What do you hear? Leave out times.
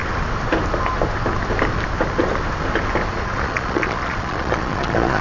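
Rain falling, individual drops ticking irregularly, over a steady low rumble of wind.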